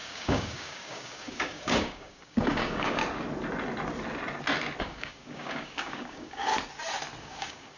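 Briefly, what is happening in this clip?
Knocks and clicks with rustling as an office chair is pulled about and sat down in.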